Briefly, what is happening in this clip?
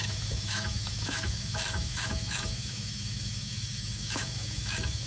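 Hand ratchet wrench clicking in short runs as a bolt under the car is turned.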